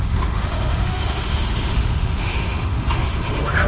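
Electric RC scale rock crawler whirring as its motor and gears drive it up a dirt slope, over a steady low rumble. A voice starts up near the end.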